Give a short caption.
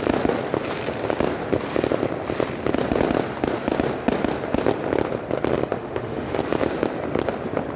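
Fireworks going off in a dense, continuous barrage of rapid bangs and crackling.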